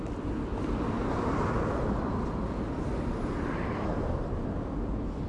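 City road traffic: a steady rumble of passing vehicles, with one passing car swelling to its loudest about one and a half seconds in and another about three and a half seconds in.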